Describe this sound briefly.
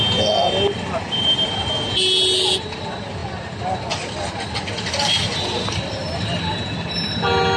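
Jammed street traffic: many vehicle horns honking again and again, short toots and longer blasts from different vehicles, over the steady running of motorcycle, scooter and car engines.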